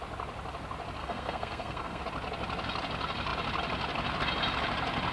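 Heritage diesel locomotive engine running and growing steadily louder as it approaches.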